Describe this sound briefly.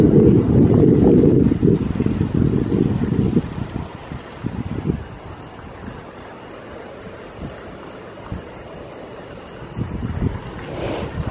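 Wind rumbling on a handheld camera's microphone.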